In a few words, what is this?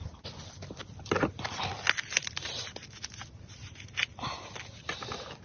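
bread tearing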